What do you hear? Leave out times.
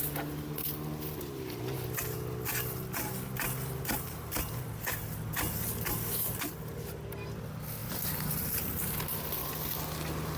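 Hoe chopping into dry sandy soil and grass roots: a series of sharp strikes.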